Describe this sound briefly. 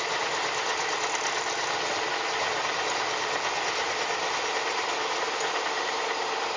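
Vertical milling machine running.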